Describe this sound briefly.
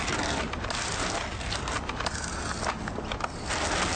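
Pump-action water pistols squirting paint, with repeated bursts of spraying and splattering against boards.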